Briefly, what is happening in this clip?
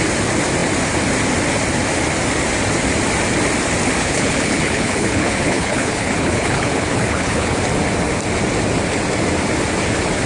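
Rocky mountain stream rushing and splashing over boulders, a steady, unbroken flow of white water.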